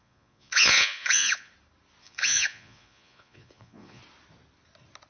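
Cordless electric pruning shears working in three short motor whirs, the blade closing and reopening, with a sharp crack about a second in as it cuts through a branch. Faint handling noises follow.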